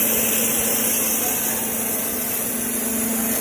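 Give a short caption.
YF Water Jet CNC waterjet cutting machine running: a steady hum under a constant hiss.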